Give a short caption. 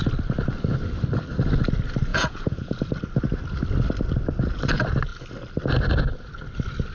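Seawater splashing and rushing against a stand-up paddleboard under paddle strokes, with wind on the microphone.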